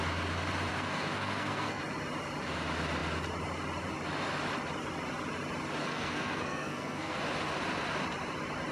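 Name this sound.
freight train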